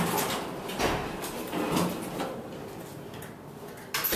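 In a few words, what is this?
elevator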